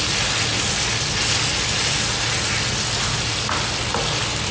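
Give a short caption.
Sliced meat and innards sizzling steadily as they brown in a frying pan, stirred with a wooden spatula that knocks sharply against the pan a few times.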